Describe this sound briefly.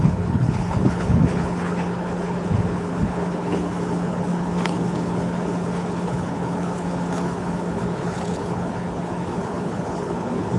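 A steady low hum runs throughout.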